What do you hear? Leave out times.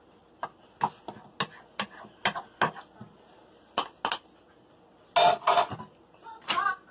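Wooden spatula tapping and scraping against a disposable aluminium foil pan while spreading meat sauce over a lasagne layer: irregular sharp taps.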